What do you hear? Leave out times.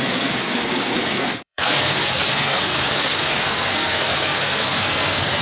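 Small waterfall splashing over rocks in a forest stream.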